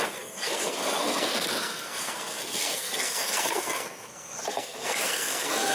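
Radio-controlled monster trucks racing across dirt and gravel: motors whining up and down in pitch over the hiss of tyres on loose ground, with an occasional knock.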